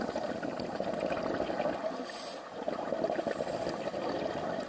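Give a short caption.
Scuba diver breathing through a regulator underwater.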